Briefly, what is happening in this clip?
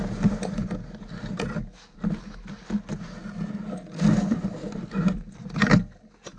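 Dog sled moving over packed snow: the runners scrape steadily, with scattered knocks and creaks from the sled.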